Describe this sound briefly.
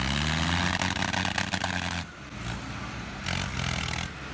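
Diesel tractor engines revving hard as the tractors drive past.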